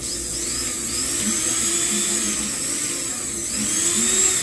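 Brushed motor of a Faet Quick Mixer hand blender, its housing opened, starting abruptly and running at high speed with a whine that rises and falls in pitch. It runs only when the faulty switch is pressed hard: the switch's spring contacts do not reach their plates.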